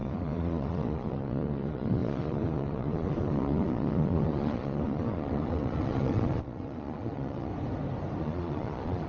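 Sea waves breaking and washing over shoreline rocks, mixed with wind buffeting the microphone: a steady rushing noise. A single sharp click comes about two-thirds of the way through.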